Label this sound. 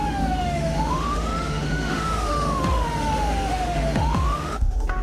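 police siren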